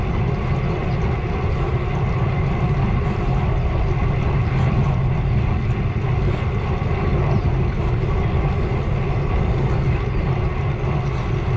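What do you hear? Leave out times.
A road bicycle rolling along, with steady tyre and wind noise on a handlebar-mounted action camera.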